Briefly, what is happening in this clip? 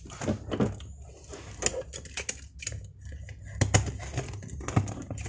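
Cardboard parcel being opened by hand: packing tape scraped and torn away from the cardboard, with irregular clicks, rasps and rustles of cardboard and plastic.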